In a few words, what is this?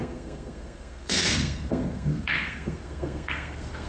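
pool balls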